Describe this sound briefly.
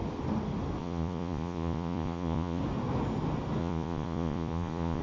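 Single-ended San Francisco cable car running along wet track: a steady low rumble with a few sharp clicks.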